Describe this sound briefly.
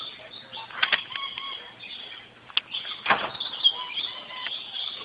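Aviary birds chirping in many short, high calls, with a few brief rustling bursts of wings flapping close by.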